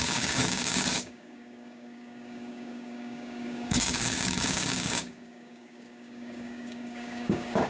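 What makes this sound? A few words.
welder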